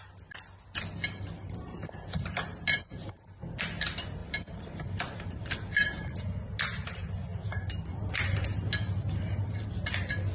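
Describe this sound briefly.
Wooden rolling pin rolling out dough on a granite board, with frequent irregular light clicks and clinks from bangles and the pin knocking on the board.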